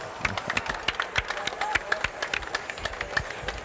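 Light applause from a small group: separate, uneven hand claps come quickly one after another.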